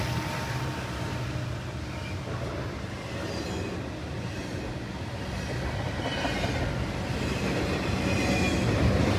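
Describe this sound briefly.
CN double-stack intermodal freight train's well cars rolling past: a steady rumble of wheels on rail with a regular beat of clatter as wheels cross the rail joints.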